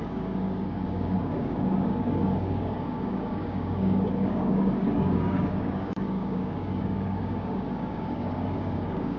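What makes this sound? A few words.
riding mower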